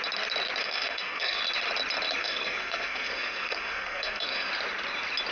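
Fire on a burning van crackling and popping: irregular sharp cracks, several a second, over a steady hiss.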